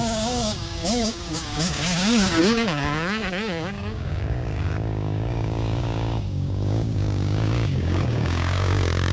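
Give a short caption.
Dirt bike engines revving hard as riders pass close by one after another, the pitch rising and falling with the throttle.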